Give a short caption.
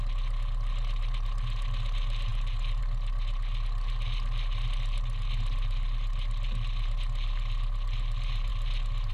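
Piston engine and propeller of a single-engine high-wing light aircraft, running while the plane taxis.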